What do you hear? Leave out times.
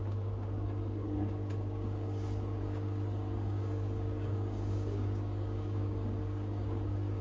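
Hoover Nextra top-loading washing machine humming steadily with a low hum and a couple of faint steady higher tones, its drum paused between spins on the spin-only programme.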